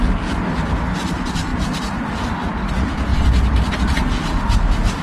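Paper towel rubbing over a small rear brake caliper part, wiping off brake dust: a faint, scratchy rustle in quick repeated strokes.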